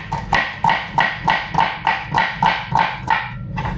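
Chef's knife chopping onion on a plastic cutting board: a steady run of sharp knocks, about three a second, that stops shortly before the end.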